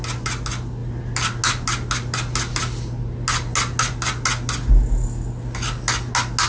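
Lime being zested on a handheld zester: short runs of quick rasping strokes, several a second, with brief pauses between them.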